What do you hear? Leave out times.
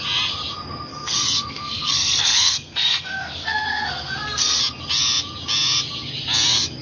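Long-tailed shrike (pentet) calling in rapid, closely repeated notes, one call after another without a break, a bird-trapping lure recording meant to draw in wild shrikes.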